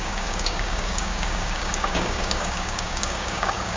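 Rice-paper spring rolls deep-frying in hot oil in an electric deep fryer: a steady bubbling sizzle with many scattered crackling pops.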